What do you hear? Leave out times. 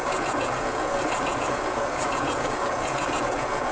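Stand mixer running steadily at low speed (speed 3), its silicone-edged beater mixing an egg into creamed butter and sugar batter.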